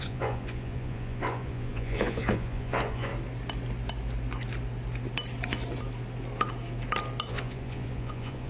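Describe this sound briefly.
A wooden spoon scraping and knocking against a ceramic bowl of fried rice.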